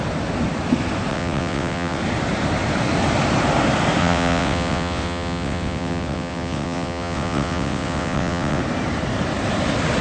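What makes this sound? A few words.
ocean surf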